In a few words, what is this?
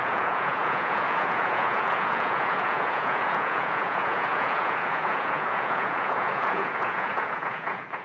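audience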